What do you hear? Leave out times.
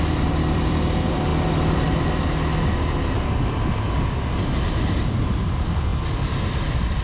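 Honda CBX 250 Twister's single-cylinder, air-cooled four-stroke engine running while riding, over wind noise. The engine note changes pitch several times.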